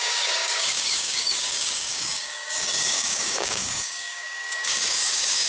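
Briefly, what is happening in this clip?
Shop hum with a couple of sharp knocks.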